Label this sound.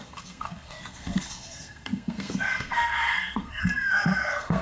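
rooster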